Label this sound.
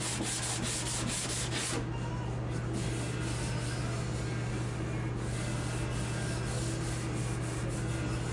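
sanding block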